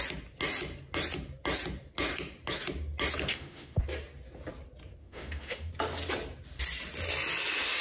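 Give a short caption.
Abrasive paper rubbed by hand over a steel hatchet head held in a vise.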